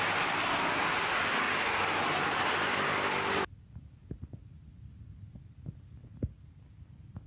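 Steady rushing street noise of road traffic, which cuts off suddenly about three seconds in. Then quiet, with a few faint low thumps.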